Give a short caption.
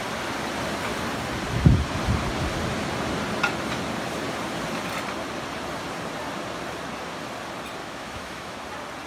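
Steady wash of ocean surf on a beach.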